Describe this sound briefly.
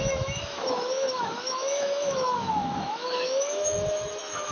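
Bosch electric chainsaw running and cutting down through dry deadwood, its motor whine dipping and wavering in pitch as the chain bites into the wood.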